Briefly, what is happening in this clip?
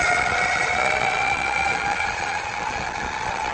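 Electric mountainboard motors whining as the board accelerates.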